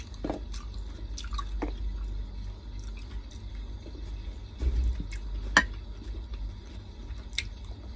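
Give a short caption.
Someone eating a breakfast of fried fish, egg and garlic rice: chewing with scattered sharp clicks and taps, over a steady low hum.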